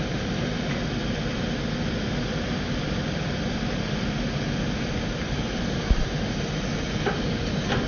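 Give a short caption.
Takeuchi TB1140 excavator's diesel engine running steadily as the machine works, with a few short knocks.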